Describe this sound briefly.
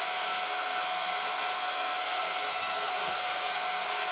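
Freshly roasted coffee beans rustling and rattling as they are stirred in the Cormorant CR600's cooling tray, over the steady whirr and whine of the roaster's fan.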